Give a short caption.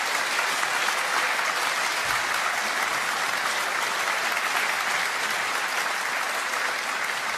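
Audience applauding in a concert hall after a piano performance.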